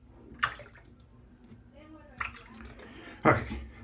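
Water splashed by hand during a wet shave: three short splashes over a quiet background, the last one the loudest.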